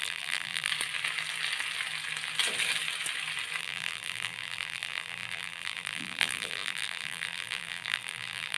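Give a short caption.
Cubes of steamed moong dal sizzling in hot oil in a steel kadhai as they are sautéed, with a sharp metallic clink now and then.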